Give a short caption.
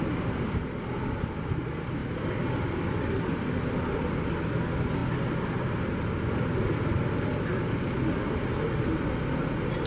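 A John Deere utility tractor's diesel engine running steadily.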